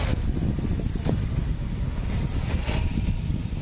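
Wind buffeting the microphone in a steady low rumble, with the faint whine of a toy RC boat's small metal-can electric motor falling in pitch near the start as the boat speeds away across the water.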